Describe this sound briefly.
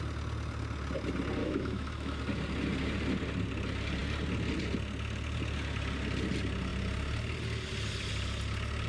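Diesel engine of a compact machine running steadily close by, with a few brief louder bursts of working noise over it.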